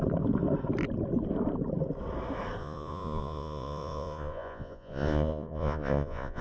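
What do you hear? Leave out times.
A diver breathing through a regulator underwater.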